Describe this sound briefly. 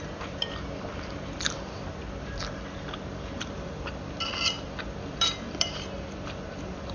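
Soft mouth chewing of fried ampog (corn-grit rice).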